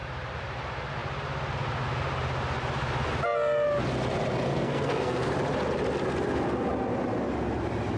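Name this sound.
freight train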